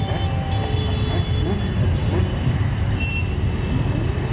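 Many motorcycle and scooter engines running as a column of bikes rides slowly past, a steady low rumble with engines revving up and down.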